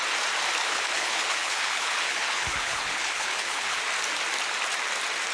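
Large arena crowd applauding: a steady spread of many hands clapping that slowly dies down.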